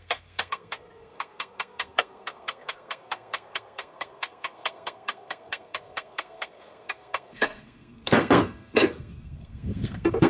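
Rapid, steady mallet taps, about four a second, knocking a 1960s Brades axe head off its split wooden handle. The tapping stops about seven and a half seconds in, followed by a few louder, heavier knocks and a rattle as the head comes loose.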